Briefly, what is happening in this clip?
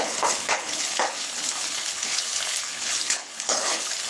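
Onions, green chillies and garlic-ginger paste sizzling steadily in oil in a non-stick wok, growing a little louder.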